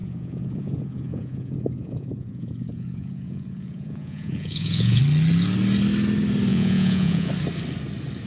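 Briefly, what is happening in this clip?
Old Chevrolet flatbed truck's engine revving as it drives across a field, its pitch rising and falling several times, with clattering and rattling along the way.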